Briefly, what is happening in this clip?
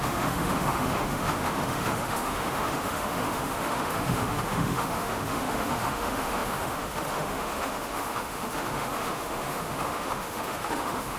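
Heavy thunderstorm rain pouring steadily.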